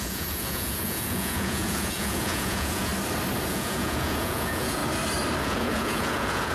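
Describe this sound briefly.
Union Pacific freight train's tank cars and covered hopper cars rolling past close by: a steady, loud noise of steel wheels running on the rails.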